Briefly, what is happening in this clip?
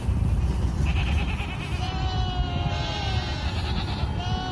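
A herd of goats bleating, many calls overlapping one another, over a low steady rumble.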